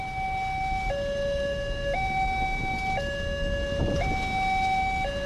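Railway level-crossing warning alarm sounding a two-tone signal, switching between a higher and a lower tone about once a second, warning of an approaching train as the barrier comes down. Road traffic rumbles underneath, with a brief thud about four seconds in.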